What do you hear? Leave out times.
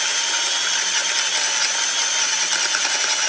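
Festool CXS compact 12-volt cordless drill driver with its right-angle head, boring into wood with a spade bit. The motor and gears give a continuous whine as the bit cuts.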